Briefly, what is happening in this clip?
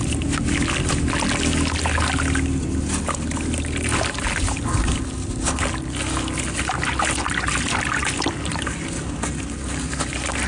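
Hands squeezing and crumbling a soaked sand-cement chunk under water in a plastic tub: gritty crackling crumbles mixed with water sloshing and trickling, coming in runs with short lulls.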